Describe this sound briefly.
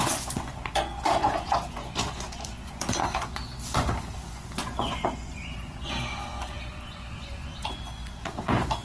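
Irregular knocks and clunks, a few of them sharp and loud, with birds chirping now and then.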